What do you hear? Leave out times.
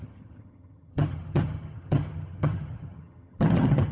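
Daytime fireworks display.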